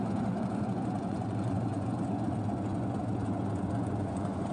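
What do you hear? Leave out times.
Class 31 diesel-electric locomotive's English Electric V12 engine running steadily as the locomotive moves slowly, shortly after a cold start.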